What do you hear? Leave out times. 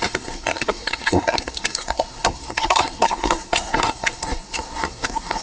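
Close-miked biting and chewing of a spoon-shaped sweet: a quick run of sharp mouth clicks and smacks.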